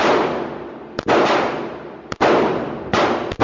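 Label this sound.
gunshot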